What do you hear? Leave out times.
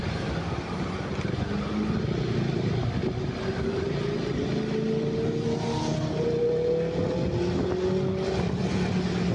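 Motorcycle running under way, with a steady rush of wind and road noise.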